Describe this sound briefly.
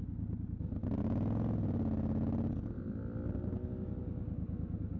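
Triumph Scrambler 1200 XC's 1200 cc parallel-twin engine running at low speed in city traffic.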